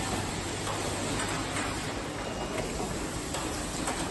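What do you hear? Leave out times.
Automatic power-cord plug crimping and insertion machines running: a dense, steady mechanical clatter full of fine clicks, with a low hum that comes and goes several times.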